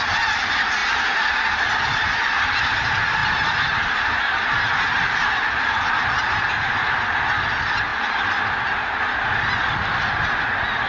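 A large flock of greater white-fronted geese and bean geese calling, a dense chorus of many overlapping calls that does not let up.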